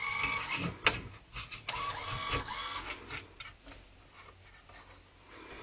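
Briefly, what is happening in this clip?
Mechanical whirring and clicking from the exposed loading and disc mechanism of a Pioneer CLD-2950 LaserDisc player.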